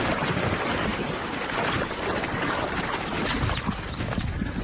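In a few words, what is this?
buffalo herd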